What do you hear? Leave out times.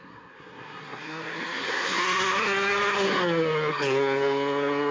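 2004 Mini Cooper S (R53), a supercharged four-cylinder with a stainless steel exhaust, driving past under acceleration: the engine note swells and fades as the car passes.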